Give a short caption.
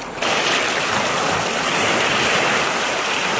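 Small sea waves lapping and breaking on a shingle beach and against shore rocks.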